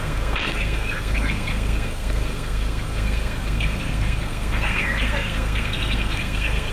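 Small birds chirping and twittering in the bush over a steady low hum, with a single sharp click about half a second in.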